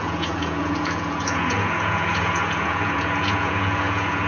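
Hot oil sizzling in a kadhai with freshly added coriander and turmeric powder and whole green chillies, the tempering (tadka) stage of the dish. The sizzle grows fuller about one and a half seconds in.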